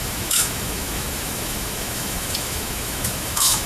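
Popcorn being handled from a bowl and eaten: two brief crisp crunch-like sounds, about half a second in and near the end, with a few fainter ones between, over a steady low hiss.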